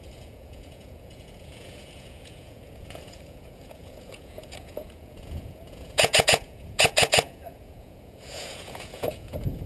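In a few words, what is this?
airsoft gun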